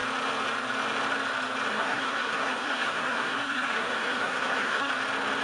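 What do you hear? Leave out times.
Electric drill spinning an engine cylinder hone inside a wet cast-iron pump bore, honing out coarse machining marks.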